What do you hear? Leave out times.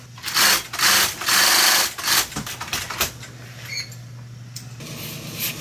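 Industrial sewing machine stitching a hiking-boot upper in rapid runs, with a steady low hum in the long pause between runs.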